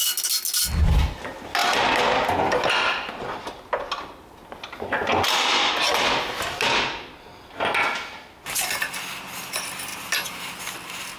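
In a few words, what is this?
hand tools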